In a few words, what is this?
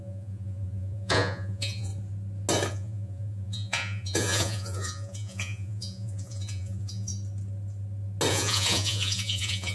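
spoon and dishes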